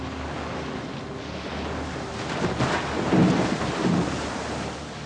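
Rushing, churning water that builds up, then a loud crash of water and heavy splashing about three seconds in as a shark surges past a sailboat's hull, dying away near the end.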